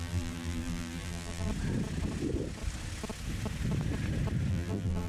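Light aircraft's engine idling as it taxis after landing, with gusty wind rumbling on the microphone.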